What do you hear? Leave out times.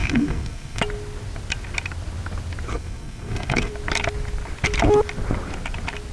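Handling noise from a handheld camera being moved about in the dark: scattered clicks, knocks and rustles over a steady hiss.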